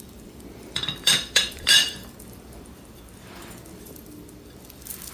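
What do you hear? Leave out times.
Bone china teapot clinking as it is handled.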